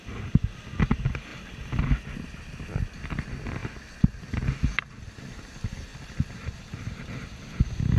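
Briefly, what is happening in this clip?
Motorboat engine running steadily under way.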